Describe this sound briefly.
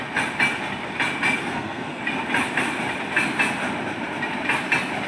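LHB passenger coaches of the Rajdhani Express running past at speed, their wheels clicking over rail joints in a steady clickety-clack.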